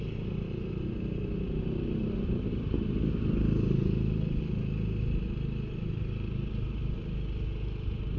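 Steady rush of wind and road noise on a handlebar-mounted camera while cycling, with the engine of a motorcycle a few metres ahead running underneath. It swells a little about three and a half seconds in.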